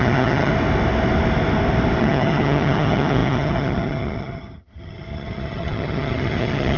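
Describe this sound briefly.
Steady whine and rush of a parked Boeing 777 freighter's auxiliary power unit, with a constant high tone over the noise.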